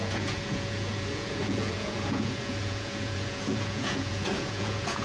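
Light taps and clicks of multimeter probes and the power supply board being handled, over a low steady hum and a faint steady tone that stops near the end.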